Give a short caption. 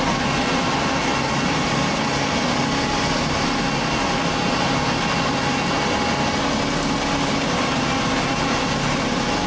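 Concrete mixer truck running steadily with its drum turning: a constant diesel engine hum with several steady tones that do not change.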